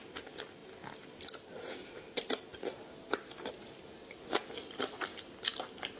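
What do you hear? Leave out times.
Close-miked eating sounds of spicy marinated raw shrimp being chewed: wet chewing with a dense, irregular run of sharp clicks and crunches.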